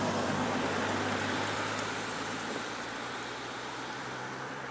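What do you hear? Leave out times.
A road vehicle passing.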